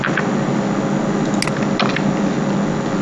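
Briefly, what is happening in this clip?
Scattered clicks of a computer mouse and keyboard, about eight short, sharp clicks at irregular intervals over a faint hiss.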